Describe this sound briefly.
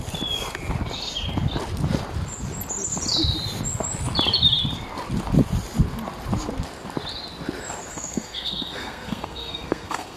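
Footsteps walking along a paved path, with short bird chirps above them now and then.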